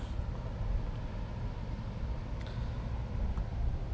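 Steady low rumble of outdoor background noise, with a few faint clicks and no speech.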